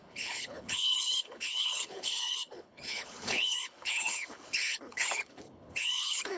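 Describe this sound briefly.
FoxPro 'Vermin Pest Control' recorded rodent distress call, a predator call for luring foxes.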